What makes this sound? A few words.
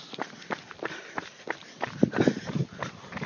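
footsteps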